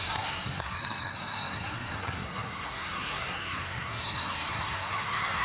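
Steady din of a large sports hall during volleyball play: volleyballs being struck and bouncing on the surrounding courts, mixed with the chatter of players and spectators.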